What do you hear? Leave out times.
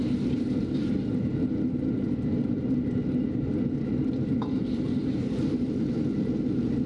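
Food sizzling and being stirred in a wok over a steady low rush of noise.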